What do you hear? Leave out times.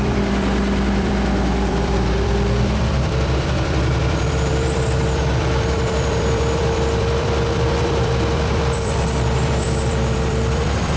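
Wheel loader's diesel engine and drivetrain running steadily while driving, heard from inside the cab.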